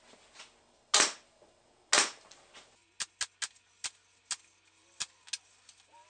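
Pneumatic upholstery staple gun firing staples through the headliner cloth: two loud shots about a second apart, then seven lighter clicks in quick succession.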